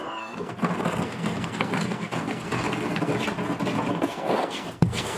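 Door hinge squeaking as the door swings open, one drawn-out squeak that falls slightly in pitch and stops about half a second in. Then a loud, steady rushing and rumbling noise, with a sharp knock near the end.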